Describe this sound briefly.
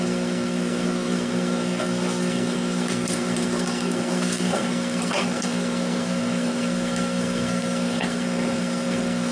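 Home aquarium's pump and bubbler running: a faint steady hum with gentle bubbling and trickling water, broken by a few brief ticks.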